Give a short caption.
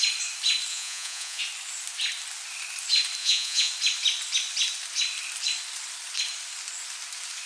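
Night insects calling.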